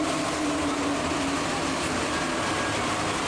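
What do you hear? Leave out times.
Santiago Metro Line 2 rubber-tyred train heard from inside the car as it slows into a station: steady running noise.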